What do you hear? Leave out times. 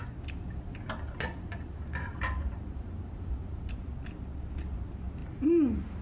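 Metal spoon and fork clinking and scraping against a large clear bowl while the last of the noodle soup is eaten, a run of sharp clicks.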